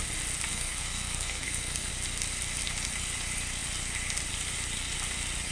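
Steaks sizzling steadily on a hot cast iron grill pan, with faint scattered pops.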